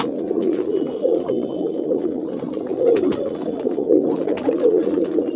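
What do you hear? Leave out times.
A flock of domestic high-flyer pigeons cooing continuously, many calls overlapping into a steady low chorus, with a few sharp clicks now and then.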